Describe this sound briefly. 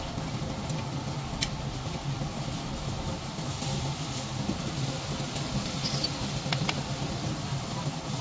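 Beef intestines and tripe sizzling on a wire-mesh grill over charcoal, a steady hiss with scattered sharp pops and clicks as metal tongs turn the pieces, over a steady low hum.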